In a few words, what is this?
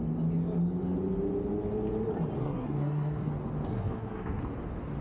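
vehicle engine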